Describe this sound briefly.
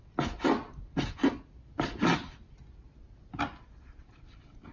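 Kitchen knife slicing raw squid into strips on a plastic cutting board: about nine cuts in a steady row, each ending in a knock of the blade on the board.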